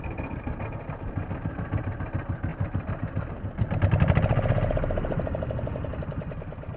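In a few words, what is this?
boat engine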